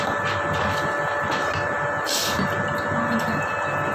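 Steady room hum with two constant tones, with a few light clicks of a spoon and dishes and one short hiss about two seconds in.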